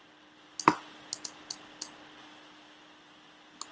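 Sharp clicks of a computer mouse and keyboard: about six in the first two seconds, the loudest about a second in, and one more near the end, over a faint steady hum.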